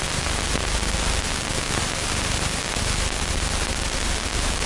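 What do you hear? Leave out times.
Blank soundtrack of a silent film transfer.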